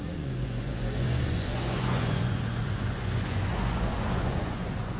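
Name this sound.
vehicle engine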